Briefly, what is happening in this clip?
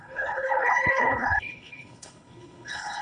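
Six-month-old Alexandrine parakeet calling.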